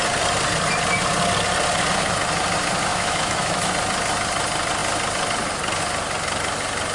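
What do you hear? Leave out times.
Diesel engines of Kubota M6040 tractors running steadily while the tractors work disc ploughs through the field, with a few clicks.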